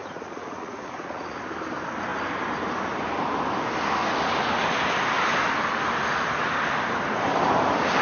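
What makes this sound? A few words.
traffic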